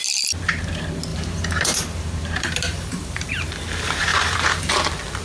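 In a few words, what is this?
insects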